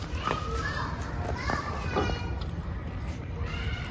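Children's voices talking in the background, high-pitched and without clear words.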